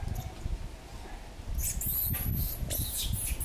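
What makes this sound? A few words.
monkey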